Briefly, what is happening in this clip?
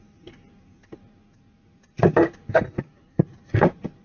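Short clicks and knocks of a circuit board and hand tools being handled on a wooden workbench.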